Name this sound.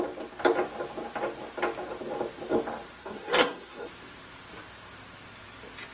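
drill press part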